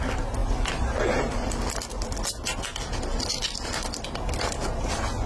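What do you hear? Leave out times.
Shell of a raw red shrimp being cracked and peeled by gloved hands: an irregular run of small sharp cracks and crackles, with the plastic gloves crinkling.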